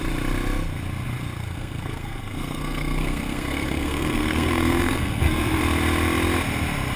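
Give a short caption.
Dirt bike engine running while riding along, the revs climbing several times as it accelerates.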